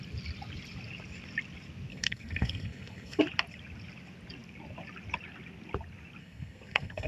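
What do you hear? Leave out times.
Water lapping against a small wooden boat, with scattered light clicks, taps and splashes from a wet fishing net being hauled in over the side and picked by hand.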